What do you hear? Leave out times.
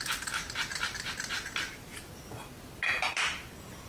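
Salt and pepper being added to chickpeas.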